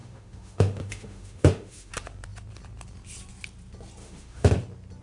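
A Makita angle grinder's plastic rear housing and cord being handled on a metal worktop: three sharp knocks, about half a second in, just under one and a half seconds in and near the end, with small clicks and light rustling between them.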